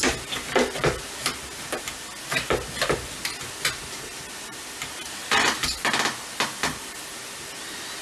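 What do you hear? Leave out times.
Small clicks, taps and light knocks of a Tasco 999VR tabletop telescope being handled as its tube is set onto the pillar mount and fitted, coming in scattered clusters with quiet gaps between.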